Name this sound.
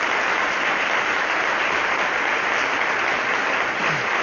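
applause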